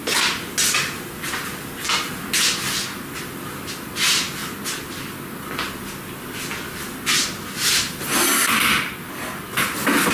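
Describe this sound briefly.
Kitchen clatter: scattered knocks and clunks of things being handled at the counter and cupboards.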